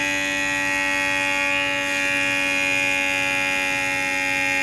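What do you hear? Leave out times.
Small 6–9 volt DC mini air pump motor running off a 9-volt battery, buzzing steadily as it pumps air into a long modelling balloon.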